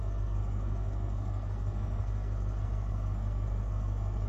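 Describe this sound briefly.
High Speed Train (Class 43) power car's diesel engine idling with a steady low drone.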